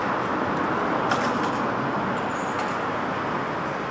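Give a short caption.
City street traffic.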